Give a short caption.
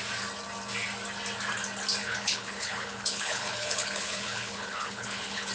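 Water spraying steadily from a handheld shower head and splashing onto skin, a continuous hiss with scattered small splashes and drips. A steady low hum runs underneath.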